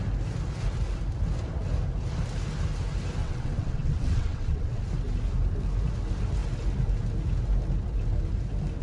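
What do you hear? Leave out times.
Thunderstorm rain and wind on a car, heard from inside: a steady loud rumble with a hiss over it that does not let up.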